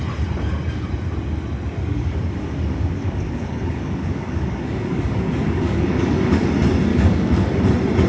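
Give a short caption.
Freight train's container flat wagons, mostly empty, rolling past on the rails. A steady rumble of wheels swells and fades.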